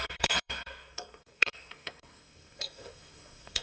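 Ball-peen hammer striking a steel block to drive a pinion bearing race into its pinion support housing: two or three sharp, ringing metal strikes in the first half second, their changed sound marking the race fully seated in the bore. After that come a few light metal clinks as the hammer and parts are set down and handled.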